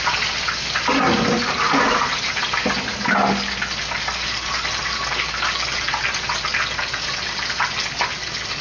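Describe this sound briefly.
Breaded cheese sizzling and crackling in hot oil in a frying pan, a steady sizzle.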